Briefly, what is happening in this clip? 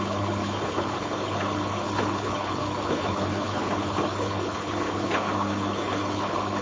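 Aldi front-load washing machine running its quick 15-minute wash cycle.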